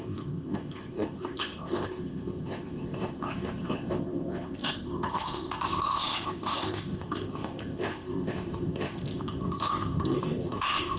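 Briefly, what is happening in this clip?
Close-miked eating sounds: a man chewing mouthfuls of rice and buffalo meat curry eaten by hand, with many small wet clicks and smacks.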